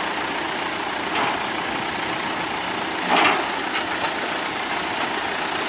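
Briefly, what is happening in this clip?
An engine idling steadily.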